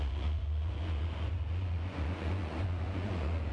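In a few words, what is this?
background noise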